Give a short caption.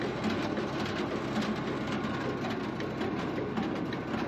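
Hakki Pilke Falcon 35 firewood processor running off a Massey Ferguson tractor's power take-off, the tractor engine and the processor's conveyor together making a steady, loud, clattering din.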